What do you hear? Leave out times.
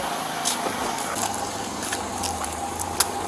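Body-worn camera rubbing and rustling on the wearer's uniform while walking, with a steady low vehicle-engine hum and scattered light clicks.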